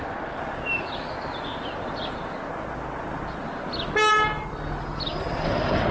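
A single short car horn toot about four seconds in, against near-silent background with a few faint high chirps.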